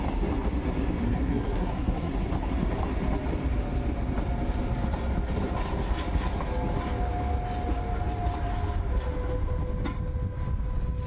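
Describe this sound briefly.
NSB Class 70 electric multiple unit passing close by: the steady rumble of the train with clickety-clack of its wheels over rail joints.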